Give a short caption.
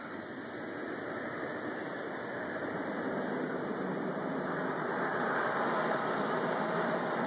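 Mean Streak wooden roller coaster train rumbling along its wooden track, growing louder as it comes nearer.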